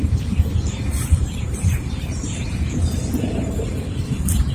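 Small birds chirping intermittently over a steady low outdoor rumble, with a single knock at the start.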